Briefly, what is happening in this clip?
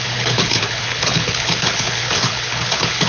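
Pancit noodles crackling softly in a hot stainless pan, many small irregular pops, over a steady low hum.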